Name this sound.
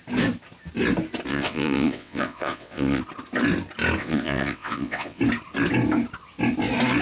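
pig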